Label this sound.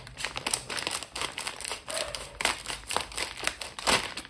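plastic packaging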